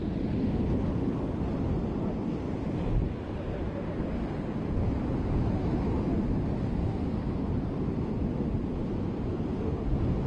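Strong wind buffeting a GoPro's microphone over surf breaking against rocks: a steady, loud rush of noise.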